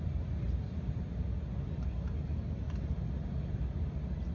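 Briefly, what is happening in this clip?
Jet airliner cabin noise during landing: a steady, loud low rumble of engines and airflow on short final.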